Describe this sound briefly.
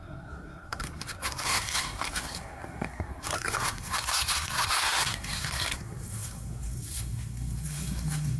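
Plastic toy shovel scraping and scooping into a heap of gravel and stones.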